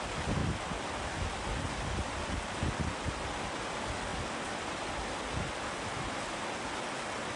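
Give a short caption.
Heavy rain falling on a tent: a steady, dense hiss.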